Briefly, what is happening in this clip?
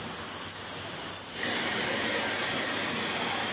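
Steady rushing of water from artificial waterfalls and streams into ponds.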